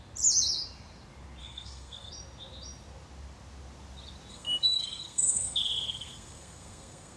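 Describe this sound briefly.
A small songbird singing outdoors.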